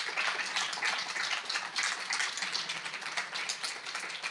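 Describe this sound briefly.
Audience applauding after a poem ends.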